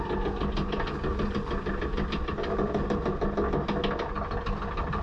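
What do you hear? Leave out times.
Log flume boat riding the ride's mechanism with a steady, loud clattering and hum.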